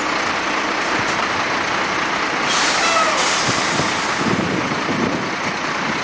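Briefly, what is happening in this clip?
Peterbilt semi-truck's diesel engine running as the tractor-trailer manoeuvres slowly, heard at a distance over a steady noise haze.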